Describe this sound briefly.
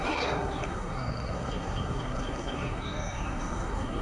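Crows cawing.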